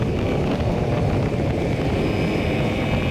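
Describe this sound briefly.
Yamaha R15's single-cylinder four-stroke engine running at speed, heard from the rider's seat with heavy wind noise.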